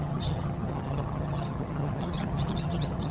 成功國小, Huxi Township - Next to the reservoir
Next to the reservoir, next the school, Birds singing
Zoom H2n MS +XY